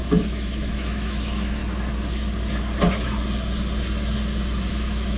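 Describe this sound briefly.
Steady hiss of running water with a low hum under it, and a few soft knocks as hands stir freshly picked Nanking cherries in a glass bowl of water.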